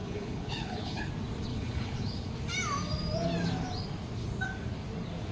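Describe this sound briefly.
Kittens mewing now and then, thin high calls, several of which slide down in pitch.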